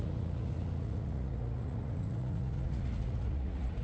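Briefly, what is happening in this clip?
Republic Seabee amphibian's single pusher piston engine running steadily, heard from inside the cockpit.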